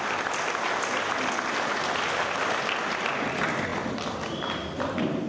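Audience applauding after a speech, a steady clatter of clapping that thins out near the end.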